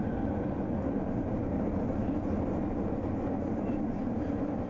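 Subway train running at speed through a tunnel, heard from inside the rear cab: a steady, loud rumble.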